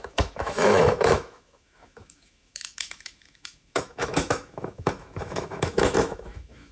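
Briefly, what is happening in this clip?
Metal clicks, knocks and rattles from a Samsung Slim Fit wall-mount plate and its wire bracket as they are handled and screwed onto the back of a TV with a screwdriver.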